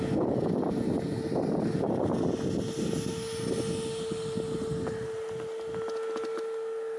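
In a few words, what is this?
wind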